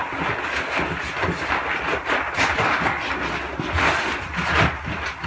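Hands rubbing and pressing a 40 mil PVC shower pan liner flat, a soft rustling of the sheet with a few louder scuffs.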